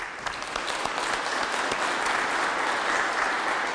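Audience applauding: clapping breaks out suddenly right at the start and holds as a dense, steady clatter of many hands.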